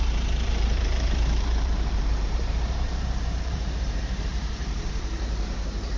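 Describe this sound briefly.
An engine idling close by.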